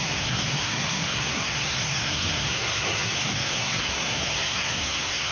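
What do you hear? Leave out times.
Steady loud hiss of heavy rain over the river.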